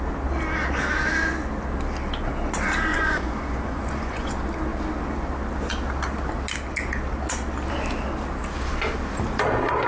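Eating at the table: scattered short clicks and clinks of utensils and chewing over a steady low hum, with a couple of brief pitched vocal-like noises and a louder burst of sound about nine seconds in.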